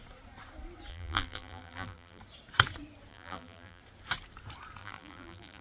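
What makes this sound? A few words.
knocking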